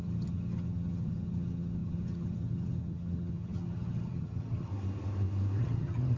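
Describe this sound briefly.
Steady deep drone inside an Airbus A380's cabin while it stands at the gate.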